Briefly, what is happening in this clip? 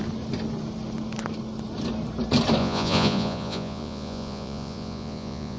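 Hydraulic excavator's diesel engine running with a steady hum.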